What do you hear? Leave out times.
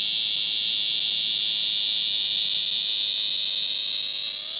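Male cicada singing: a continuous high-pitched buzz that grows slowly louder.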